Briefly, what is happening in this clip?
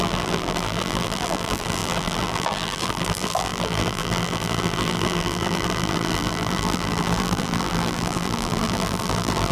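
Stockholm metro train running, heard from inside the carriage as a steady rumble and hum.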